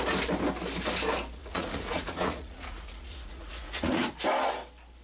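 Off-camera rummaging, with objects being moved and knocked about and two louder knocks about four seconds in, over a steady low hum.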